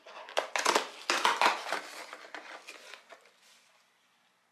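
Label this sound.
cardboard box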